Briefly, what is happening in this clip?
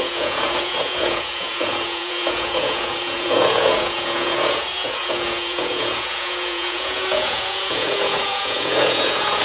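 Electric hand mixer running steadily, its beaters whisking a thick cream-cheese filling in a bowl.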